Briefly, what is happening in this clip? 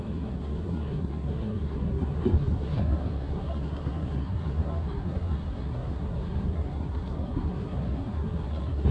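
Engine and road rumble heard from inside a vehicle's cabin while driving on the highway: a steady low rumble with a constant hum.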